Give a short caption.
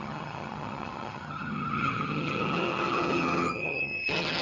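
A car engine revving up, rising in pitch, over a tyre squeal.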